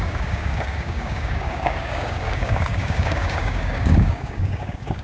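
Wind buffeting the microphone: an uneven low rumble that swells into a stronger gust about four seconds in.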